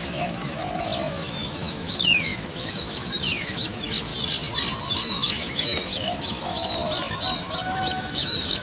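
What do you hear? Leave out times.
Great myna nestlings begging in the nest, a long run of rapid, evenly repeated high chirps that goes on for most of the time as the parent feeds them.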